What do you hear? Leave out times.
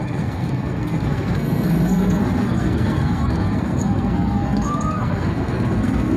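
The Smiler, a Gerstlauer Infinity steel roller coaster.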